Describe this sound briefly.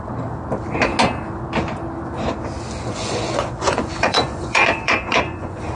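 Scattered sharp metallic clicks and clinks of hand tools and hardware being handled while a trailing-arm bolt is worked into place.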